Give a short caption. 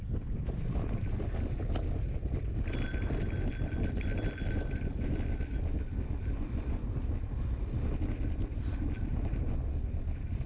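Mountain bike riding over dirt singletrack: wind rumbling on the microphone, with tyre noise and many small rattles and clicks from the bike.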